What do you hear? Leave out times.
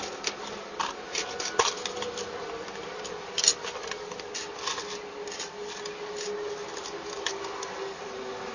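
Dismantled TV antenna parts, aluminium rods, plastic clamps and small steel screws and bolts, being set down on a wooden table.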